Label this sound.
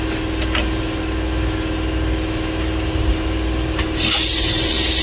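compressed air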